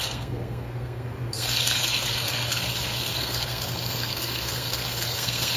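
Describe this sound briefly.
A 2212 1400kv brushless outrunner motor spinning a small plastic spur-gear reduction gearbox at high speed: a steady whirring hiss of the gears over a low hum.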